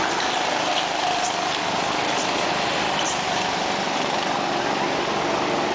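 Go-kart engines running steadily, cutting in suddenly after a moment of silence.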